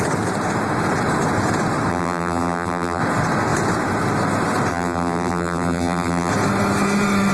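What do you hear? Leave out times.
Interior ride noise of a moving transit bus: steady engine and road rumble.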